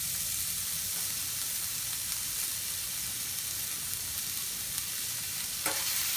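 Boiled green banana cubes sizzling in oil in a stainless steel frying pan with onions, a steady hiss. Near the end, a metal spoon clicks against the pan twice as stirring begins.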